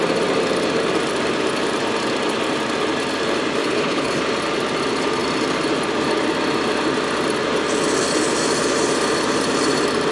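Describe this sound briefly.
A metal lathe runs steadily, turning a tractor starter-motor armature.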